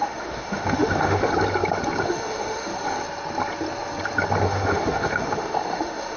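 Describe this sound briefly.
Scuba diver breathing through a regulator underwater: a short hiss on each inhale.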